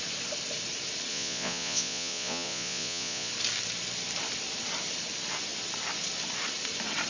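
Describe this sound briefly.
Scrambled eggs and ham frying in a stainless steel skillet with a steady sizzle. A plastic spatula scrapes and taps against the pan now and then as they are stirred.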